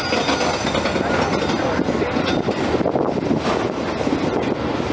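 Railway carriage running on curving track: steady rumble of wheels on rails with irregular clicks and rattles.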